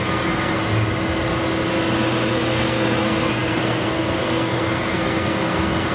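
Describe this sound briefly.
Diesel engine of a heavy equipment machine running at a steady speed, a constant hum with a fixed whine over it.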